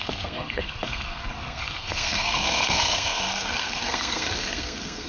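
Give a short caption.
Chicken sizzling in a hot cast-iron pot over a wood fire, with a few light clicks first.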